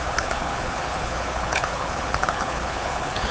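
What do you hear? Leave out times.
Scattered light computer mouse clicks over a steady low hiss.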